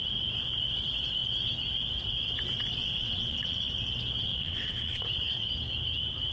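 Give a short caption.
Dense chorus of spring peepers, countless high peeps merging into one continuous shrill band, over a steady low rumble.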